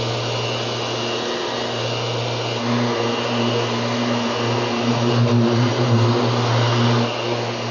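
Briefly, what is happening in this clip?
Random orbital sander hooked to a dust-extraction vacuum, running steadily as it sands 2K urethane primer on a car door with 600-grit to prep it for paint.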